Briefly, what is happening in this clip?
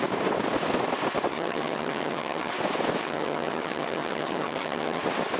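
Loud wind rush on the microphone of a camera carried at speed on a mountain-bike road descent, mixed with a dense run of small knocks and rattles.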